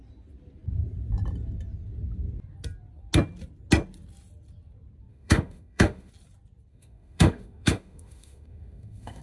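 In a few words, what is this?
cleaver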